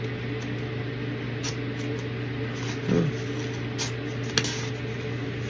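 A few faint clicks and light rustles of a small paper card being pulled from its folded paper sleeve, over a steady low hum.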